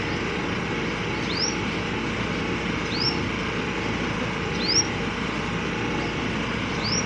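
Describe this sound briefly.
Excavator diesel engine idling steadily.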